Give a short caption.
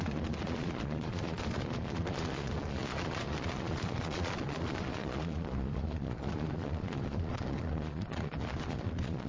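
Wind rushing over the microphone of a camera on a moving motorcycle, over the low, steady sound of the bike's engine and tyres at cruising speed.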